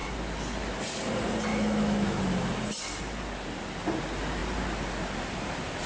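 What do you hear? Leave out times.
Hino 500 box truck's diesel engine pulling the truck slowly up a steep, wet hairpin, over a steady hiss of rain and wet road.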